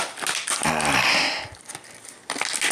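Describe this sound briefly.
Thin plastic water bottle crackling and crunching as a dog bites and tugs on it, a rapid run of crinkly clicks.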